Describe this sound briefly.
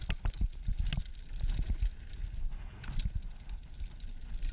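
Mountain bike ridden fast down a dirt trail: frequent sharp knocks and rattles from the bike over rough ground over a steady rush of tyre and air noise.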